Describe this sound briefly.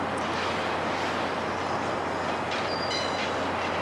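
GO Transit bilevel commuter train, led by its cab car, rolling out over the station trackwork.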